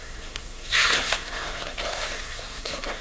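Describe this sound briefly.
Pages of a large picture book being turned and handled.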